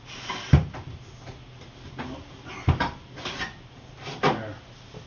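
Handling noise against wooden cabinetry: rustling and scraping, with three short dull knocks at about a half, two and a half and four seconds in.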